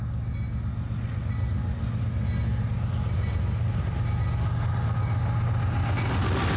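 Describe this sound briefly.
Diesel locomotives of a CSX freight train, led by a GE ES40DC, rumbling deep and steady as they approach and grow steadily louder.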